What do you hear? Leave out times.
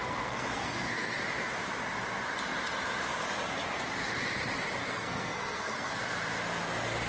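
Road traffic passing slowly: car engines running and tyres on asphalt.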